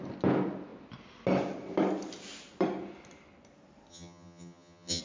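Thick glass beer mug clunking against a hard tabletop, four knocks in under three seconds, each with a short ring. Then faint clicks of a small metal tool against the glass.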